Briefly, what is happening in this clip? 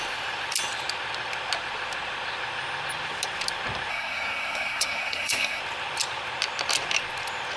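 Locking pliers clicking and slipping on a car battery terminal nut that is being rounded off: sharp metallic clicks at irregular intervals, a few much louder than the rest, over a steady low hiss.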